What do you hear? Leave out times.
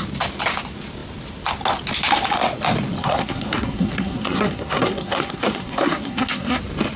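Close-up crunching of chalk being bitten and chewed between the teeth: a dense run of sharp cracks and crackles, with several heavier spells of crunching.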